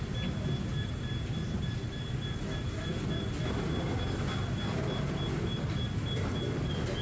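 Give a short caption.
Steady low rumble of road traffic.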